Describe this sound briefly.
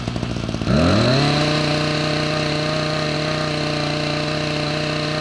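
Ryobi 23cc two-stroke brush cutter engine starting up and idling.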